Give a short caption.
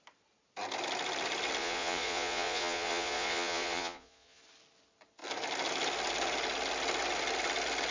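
Singer four-thread serger (overlock machine) sewing sequined fabric, running in bursts: two short runs with brief pauses.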